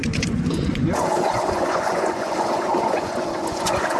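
A few light handling clicks, then steady seashore noise: wind on the microphone and water washing at rocks.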